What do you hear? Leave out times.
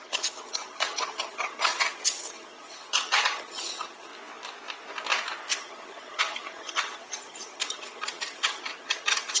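Sharp, irregular clicks and taps of metal tweezers and fingers working on a laptop's exposed plastic palmrest and its ribbon-cable connector latches.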